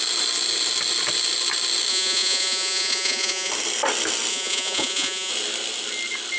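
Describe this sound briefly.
Homebrew two-transistor ceramic-resonator regenerative receiver on the 40 m band playing through its speaker: static hiss with a few clicks.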